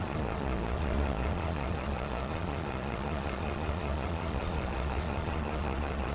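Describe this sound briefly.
CSX diesel locomotives on a light-engine power move, their engines rumbling throughout.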